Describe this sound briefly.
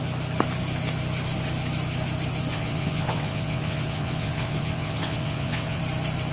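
Steady, high-pitched chorus of insects singing with a fine rapid pulse, over a low steady hum, with a few faint clicks.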